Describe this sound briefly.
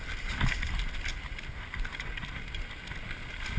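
Mountain bike riding down a dry, leaf-covered dirt singletrack, heard from the handlebars: a steady rolling rumble of the tyres on dirt and leaves, with frequent irregular knocks and rattles as the bike goes over bumps.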